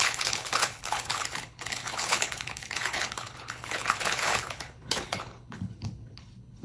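Packaging crinkling and rustling as a flavor cartridge is unwrapped, dense for about five seconds, then thinning to a few scattered clicks and taps.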